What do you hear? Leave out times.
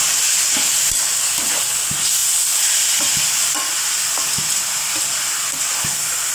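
Ground beef and pork frying in a stainless steel wok: a steady sizzle, with a metal ladle scraping and knocking against the pan as the meat is stirred.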